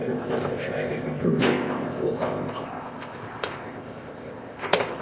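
Murmur of people talking in a large hall, with two sharp knocks about a second and a half apart in the second half; the second knock is the loudest.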